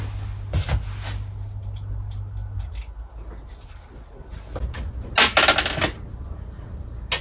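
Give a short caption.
Intermittent clicks, knocks and clatter of hand-tool work on an aluminium frame.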